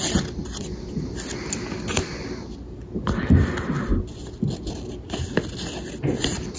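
Paper rustling and crinkling as small handmade paper booklets are shuffled and leafed through by hand, with several short rustles and a few sharp ticks.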